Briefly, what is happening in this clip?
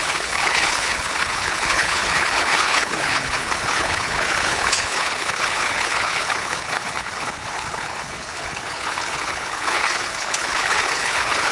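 Skis sliding fast downhill over spring snow: a steady rushing hiss, with wind buffeting the microphone underneath.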